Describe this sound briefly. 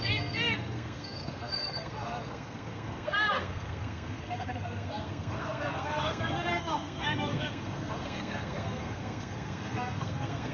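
Night street traffic noise: a vehicle engine running steadily under the scattered voices of people gathered around.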